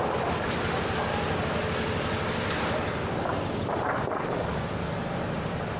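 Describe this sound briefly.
Steady engine and road-traffic noise with a low hum.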